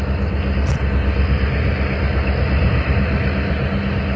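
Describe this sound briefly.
A distant diesel locomotive is heard as a steady low rumble with a hum, before the train comes into view.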